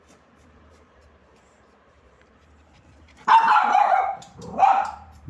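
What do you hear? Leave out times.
Small long-haired dog barking and growling in play over a ball.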